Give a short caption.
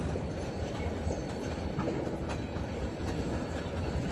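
Freight cars (covered hoppers and tank cars) rolling past on steel wheels, a steady rumble with scattered clicks from the wheels over the rail.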